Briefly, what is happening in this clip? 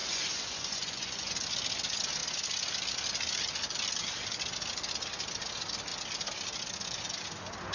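Pressure-washer foam lance spraying snow foam over a truck's engine bay.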